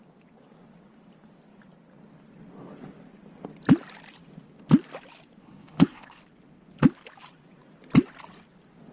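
A ZECK L-Clonk catfish clonk struck into the water six times, about one stroke a second starting some three and a half seconds in. Each stroke is a deep, hollow gulping pop that rises in pitch, with a splash, the sound used to call wels catfish up to the bait.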